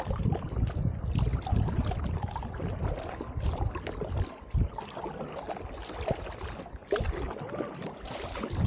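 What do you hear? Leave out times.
Double-bladed paddle working the water beside an inflatable drop-stitch kayak: irregular splashes and drips as the blades dip in turn, with water washing along the hull.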